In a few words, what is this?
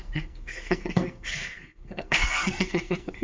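gagging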